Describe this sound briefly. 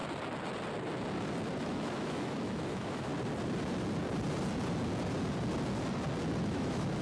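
Heavy storm surf breaking onto a rocky shore and washing through the rocks.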